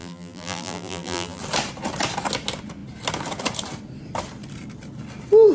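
Quick, irregular crackling and clicking as aluminium foil and a foam takeout container are handled and the clamshell lid is pressed shut. The crackling runs for about three seconds, then a single click follows.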